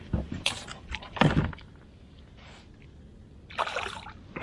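Knocks and rustles of handling on an inflatable boat, then a splash on the water a few metres from the boat near the end.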